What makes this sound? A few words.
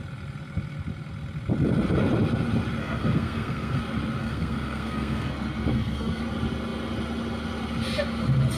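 excavator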